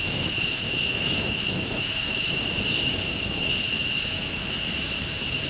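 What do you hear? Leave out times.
F-16 fighter jets taxiing, their turbofan engines giving a loud, steady high-pitched whine over a low rumble.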